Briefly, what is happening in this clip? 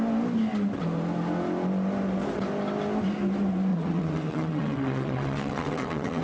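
Toyota Starlet EP82 GT Turbo's turbocharged four-cylinder engine heard from inside the cabin at racing pace, its revs rising and falling repeatedly.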